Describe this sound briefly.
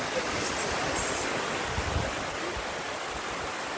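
Ocean surf washing steadily onto a sandy beach.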